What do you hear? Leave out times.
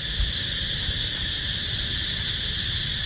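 Steady, unbroken chorus of insects droning in several high pitches, with a low rumble beneath and a few faint ticks.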